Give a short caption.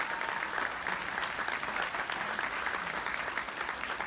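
Audience applauding, a steady crowd of hand claps.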